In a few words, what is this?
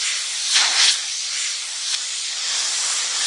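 air gun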